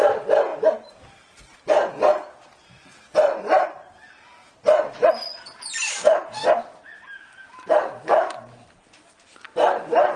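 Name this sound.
dog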